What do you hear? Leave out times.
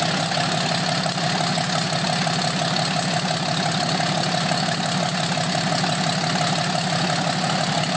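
Fairchild PT-19's Ranger six-cylinder inverted inline air-cooled engine idling steadily with its propeller turning, just after being started by hand-propping.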